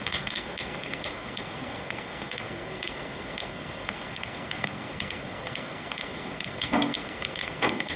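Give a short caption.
Long fingernails tapping and scratching on the smooth grey back of a hair brush, in quick, irregular runs of light clicks with short pauses between them.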